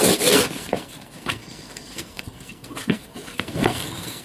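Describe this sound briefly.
A brown paper book mailer being torn and rustled open.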